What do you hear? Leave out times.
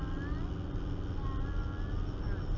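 Manual Ford Festiva's stock 63 hp four-cylinder engine running steadily under heavy load while towing a trailer uphill at low speed, heard from inside the cabin as a steady low drone.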